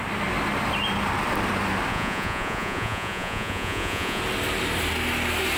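Steady urban traffic noise with a low engine hum.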